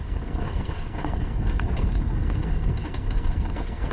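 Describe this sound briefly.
Trek Fuel EX 8 full-suspension mountain bike riding fast down a stony trail.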